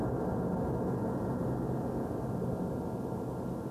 Sound effects > Other mechanisms, engines, machines
sfx3 = Abrupt Alarm-like Sound with Heavy Reverb
I built a Wien Bridge oscillator one day out of idleness and a craving for solder smoke. Then, I recorded it. Some of the transitional moments I found dramatic. I also felt reverb-dramatic, so I added a lot.